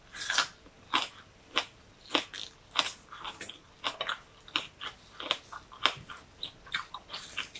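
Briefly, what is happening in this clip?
A person chewing and crunching food close to the microphone: many short, sharp crunches in quick succession, with brief pauses between mouthfuls.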